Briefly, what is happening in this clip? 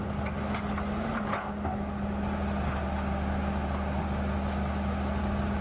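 Volvo EC210B LC excavator at work: its diesel engine runs steadily under load, with faint rising and falling hydraulic whines and occasional knocks and clunks as it digs.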